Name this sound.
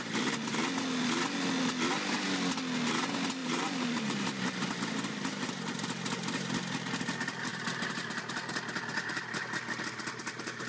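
snowmobile engine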